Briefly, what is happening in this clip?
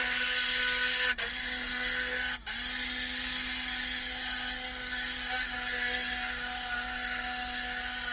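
Tornador air-powered cleaning gun running on compressed air.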